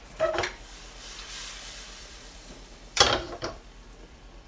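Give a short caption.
Cooking utensils knocking and clinking against a frying pan while vegetables and meat are stir-fried, with a faint sizzle.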